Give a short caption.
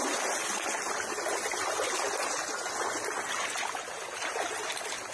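Shallow stream water running over a low ledge, with splashing and scattered knocks from someone wading and handling snails at a plastic bucket.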